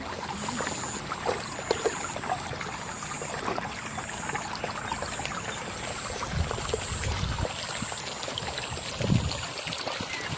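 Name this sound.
trickling water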